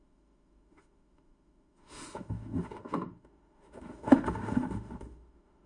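Cardboard toy box being turned over and handled, the card rubbing and scraping against the hands in two short bouts starting about two seconds in.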